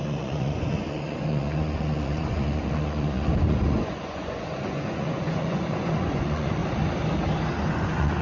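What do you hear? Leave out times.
Freightliner Cascadia 125 semi tractor's diesel engine idling steadily.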